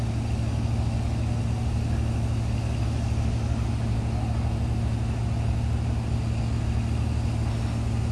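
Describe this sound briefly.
Heavy marine diesel engine running steadily, a deep even hum that holds the same pitch and level throughout.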